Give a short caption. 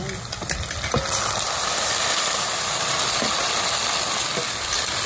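Leeks, fenugreek leaves, river snails and bamboo shoot frying and sizzling in hot oil in a large aluminium wok as they are stirred, with a few clicks against the pan.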